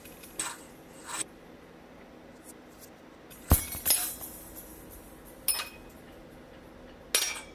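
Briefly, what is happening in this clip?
Glassware clinking: about seven sharp, separate glass clinks at uneven intervals.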